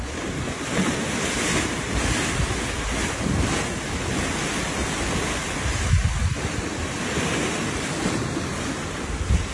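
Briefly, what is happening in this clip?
Sea waves breaking and rushing past a moving ship's side, with wind gusting across the microphone.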